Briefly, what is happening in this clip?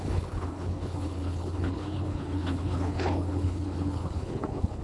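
JCB 210 tracked excavator working: its diesel engine drones steadily under load as the bucket digs into the soil.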